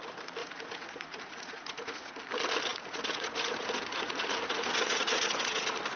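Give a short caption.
Rapid, irregular ticking and crunching of movement over loose dirt and gravel.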